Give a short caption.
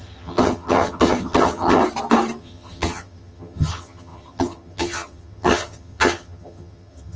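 Metal spatula stirring thick upma in a stainless-steel kadai.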